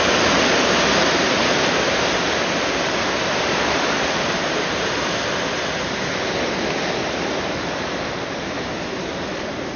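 Steady rushing and hissing of churned water from a passing tugboat's bow wave and wake, swelling about half a second in and then holding steady.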